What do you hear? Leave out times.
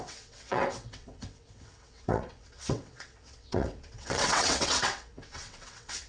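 A deck of oracle cards being shuffled by hand: short rushing riffles of cards, about four of them, among sharp slaps and taps of the cards.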